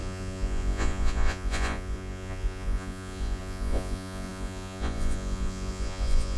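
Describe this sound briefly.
JCB JS140 tracked excavator's diesel engine running steadily under load while the bucket digs into soil and roots.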